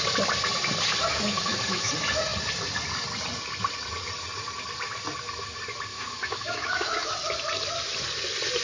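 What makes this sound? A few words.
pouring liquid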